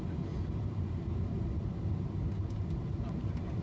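Steady low rumble of a Boeing 747-400's engines and rushing airflow, heard from inside the passenger cabin.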